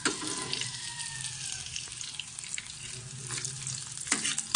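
Chopped garlic sizzling and crackling in hot oil in a wok as it is sautéed, while a ladle stirs it and clinks and scrapes against the pan, most often near the end.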